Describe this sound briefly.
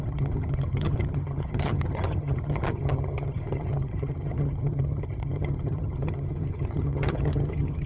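Heavy wind buffeting and rumble on a bike-mounted action camera's microphone, with scattered knocks and rattles from a cyclocross bike riding over rough dirt.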